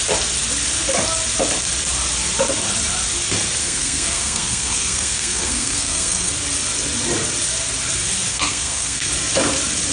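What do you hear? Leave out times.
Sliced onions and tomatoes sizzling in butter on a flat tawa, with a wooden spatula scraping and tapping the pan as they are stirred.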